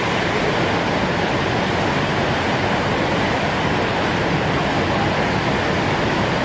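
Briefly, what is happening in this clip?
Steady, even noise of large ocean waves breaking on a reef and washing in.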